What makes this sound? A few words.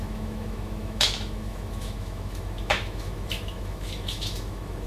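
kitchen clatter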